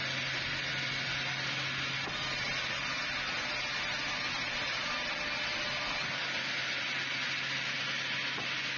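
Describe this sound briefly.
Large vertical band saw cutting lengthwise through a teak log: a steady rasping hiss of the blade in the wood over the machine's steady low hum.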